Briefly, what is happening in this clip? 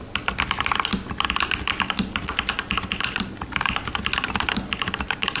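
Fast, continuous typing on a NuPhy Halo75 mechanical keyboard: a dense run of keystroke clacks.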